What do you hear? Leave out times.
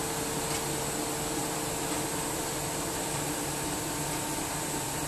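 SCR Comp SCR50M rotary screw air compressor running steadily: a constant mechanical hum and hiss with a few steady whining tones over it.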